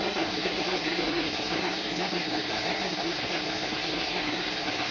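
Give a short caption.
Lionel O-gauge model trains running on three-rail track: a steady whir and rumble of the locomotives' motors and wheels, with a constant hum.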